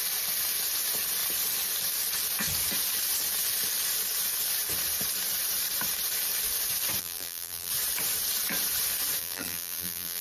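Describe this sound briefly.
Sliced chorizo sizzling in hot oil in a stainless steel skillet, with a wooden spoon clicking and scraping against the pan as it is stirred.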